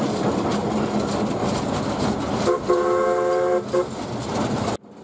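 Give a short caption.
Coal-fired 0-4-2 tank steam locomotive running, heard from its footplate.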